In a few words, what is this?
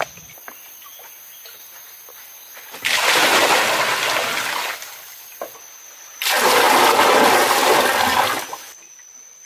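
pouring water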